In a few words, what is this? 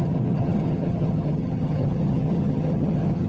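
car interior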